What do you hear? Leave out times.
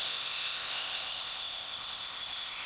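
A handheld angle grinder grinding along the teeth of a steel saw blade: a high, hissing grind that swells and eases over several passes, its motor pitch gliding as it is loaded.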